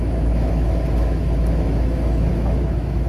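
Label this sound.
excavator engine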